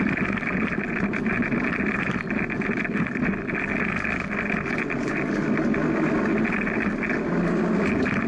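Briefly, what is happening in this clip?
Steady, unbroken rushing noise of riding a bicycle along a path, without pauses or distinct events.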